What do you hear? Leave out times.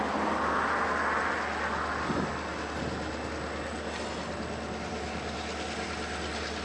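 EMD diesel locomotives of an approaching freight train running in the distance: a steady drone made of several engine tones under a hiss.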